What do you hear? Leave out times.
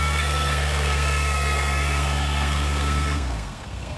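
Homemade tractor's engine revving hard and holding high revs under load as it tries to drive out of a muddy, stony stream bed, easing off and revving up again several times. A higher whine rises and falls with the revs.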